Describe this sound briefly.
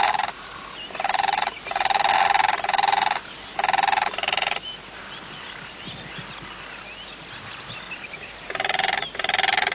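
Blue cranes calling in a duet, set off by the sight of a lion.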